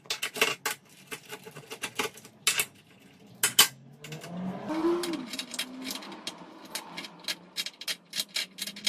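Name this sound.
belt grinder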